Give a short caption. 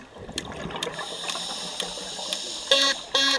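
Underwater sound at a scuba dive.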